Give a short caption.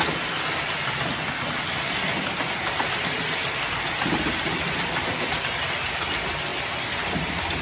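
Model train running on the layout: a Roco Re 4/4 locomotive and its express coaches make a steady rattling hiss of small metal wheels on rail, with occasional faint clicks over the track joints.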